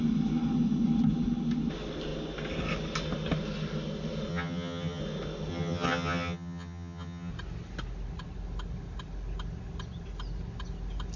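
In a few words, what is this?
turn signal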